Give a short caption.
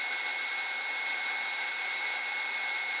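Electric heat gun running steadily, its fan blowing hot air with a constant high-pitched whine.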